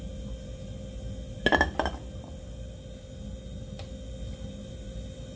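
Kitchenware clinking: a quick cluster of ringing clinks about one and a half seconds in, then a few faint taps, over a faint steady hum.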